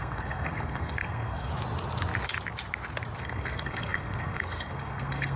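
Eastern chipmunk nibbling and chewing a peanut held in a hand, making irregular small crunching clicks over a low background rumble.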